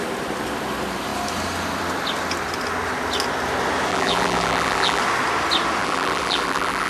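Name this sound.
traffic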